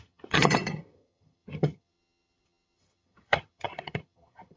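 Sharp clicks and knocks of a small circuit board and tools being handled. From about three and a half seconds in come a few short, sharp snips of flush cutters cutting excess LED leads off the soldered board.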